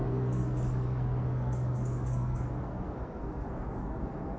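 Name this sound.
hum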